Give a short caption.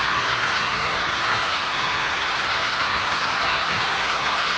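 H0-scale model train, a steam locomotive hauling a long rake of passenger coaches, rolling along the layout's track with a low rattling rumble that thins out as the last coaches pass. A steady hiss sits under it.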